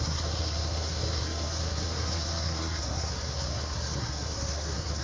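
1930 BSA 770 cc V-twin motorcycle engine running steadily under way, with a piston slap from the old engine.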